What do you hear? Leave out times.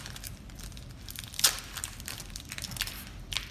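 Foil Pokémon card booster pack crinkled and torn open by hand: a steady run of irregular crackles.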